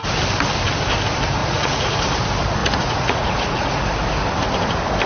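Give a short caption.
Insects calling steadily in tree foliage.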